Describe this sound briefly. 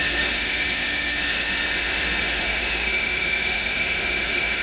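Two-seat F-104 Starfighter's General Electric J79 turbojet running steadily as the jet taxis: a loud, even rush with a steady high-pitched whine over it.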